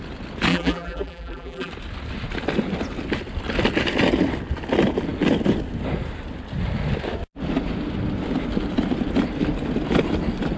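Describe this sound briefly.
Bicycle rolling along a paved riverside path: steady tyre and riding noise.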